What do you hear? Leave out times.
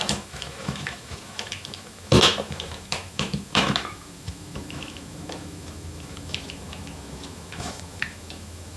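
Scattered clicks and knocks from hands handling the parts as the repaired cable is hooked up.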